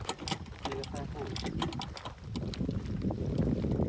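Light clicks and crunches of loose gravel and stones, stepped on and picked up along a stony shore. A low wind rumble on the microphone grows louder toward the end.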